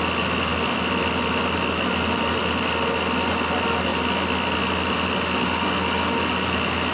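Motor-driven cork reamer spinning while a cork foregrip is reamed out on it: a steady high whine over a rasping hiss. Near the end the motor is switched off and the whine falls away.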